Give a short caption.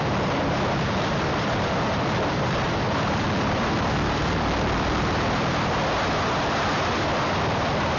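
Loud, steady wind rush buffeting a GoPro's microphone while riding.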